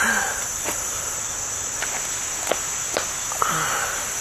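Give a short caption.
Insects chirring steadily at a high pitch.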